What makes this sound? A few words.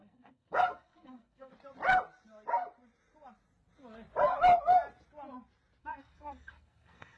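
dog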